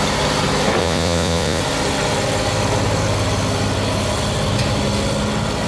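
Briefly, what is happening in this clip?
Six-cylinder turbo diesel engine of a 1977 John Deere 690B excavator running.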